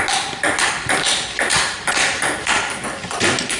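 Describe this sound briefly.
Table tennis rally.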